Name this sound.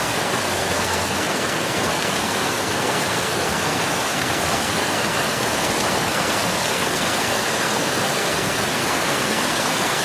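rain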